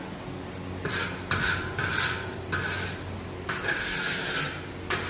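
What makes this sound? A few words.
spatula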